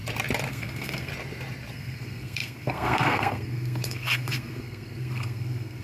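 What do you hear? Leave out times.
Sharp clicks and taps.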